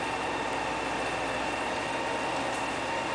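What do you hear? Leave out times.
Concrete pump truck running steadily as it pushes concrete through the boom hose, engine noise with a steady high whine over it.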